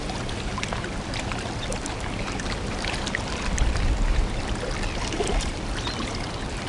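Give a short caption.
Wind buffeting the microphone in gusts, a low rumble that swells and fades.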